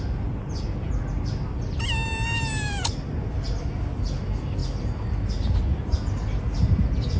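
Kitten meowing once, about one and a half seconds in: a single high call lasting about a second that drops in pitch at the end. A steady low rumble and scattered faint ticks run underneath.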